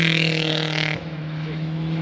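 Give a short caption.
Rally car engine held at steady high revs on the special stage.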